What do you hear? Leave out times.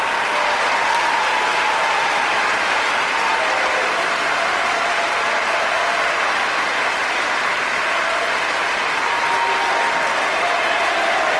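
Audience applauding loudly and steadily for a long stretch, with a few voices calling out over the clapping.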